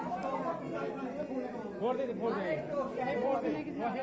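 Several people talking over one another: indistinct chatter of voices.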